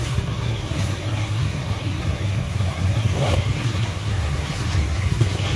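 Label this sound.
ambient noise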